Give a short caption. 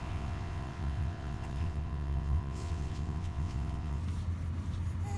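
Steady low rumble of road and engine noise inside a moving car.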